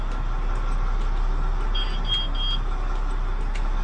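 Mack MP8 straight-six diesel idling just after start-up, with the dashboard warning buzzer beeping in quick groups of three, one group at the very start and another about two seconds in, while the warning lights are lit.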